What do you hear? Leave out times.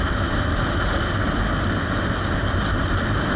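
Motorcycle riding at road speed: steady wind rush over the bike-mounted camera with the engine running underneath.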